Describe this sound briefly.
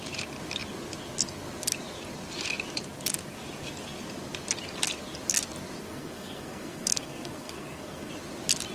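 Wet squelching of mussel flesh as fingers pick through it, with scattered sharp clicks of pearls knocking together in a palm, over a steady rush of flowing water.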